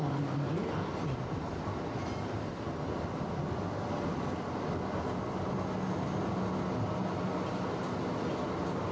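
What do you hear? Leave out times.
Cabin sound of a VGF Pt-class tram underway: steady rolling and running noise of wheels on rail with motor hum.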